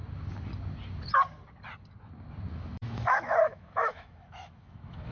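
A pit bull-type dog barking: one bark about a second in, then three sharp barks in quick succession a couple of seconds later.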